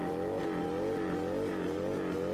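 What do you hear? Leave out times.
Harley-Davidson V-twin engine held at high revs through a burnout.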